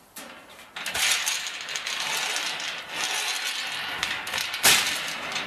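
Mesh metal cage panel of an air-conditioner security cage sliding in its channel, a long metallic scrape and rattle with a click near the start and a louder clank about four and a half seconds in.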